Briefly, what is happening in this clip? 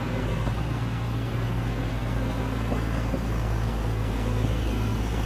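Heavy diesel earthmoving engine running steadily.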